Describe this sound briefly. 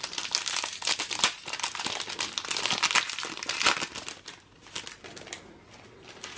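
Foil booster pack of Yu-Gi-Oh! Ghosts from the Past cards crinkling as it is torn open by hand.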